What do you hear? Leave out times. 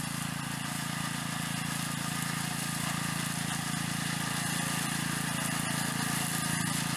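Small petrol engine of a VARI two-wheel tractor running steadily under load, driving a Samson-56 drum mower through tall grass.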